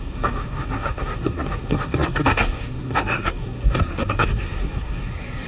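The 14k gold nib of a vintage Howard fountain pen writing on paper: a run of short, irregular scratchy strokes as the letters are formed.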